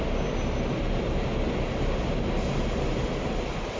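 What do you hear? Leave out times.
Steady low rumble inside a tram standing still.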